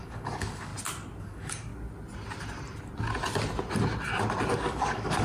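Cardboard packaging being handled. A couple of light clicks come first, then from about three seconds in there is steady rustling and scraping as a white cardboard box's flaps and insert are opened and shifted.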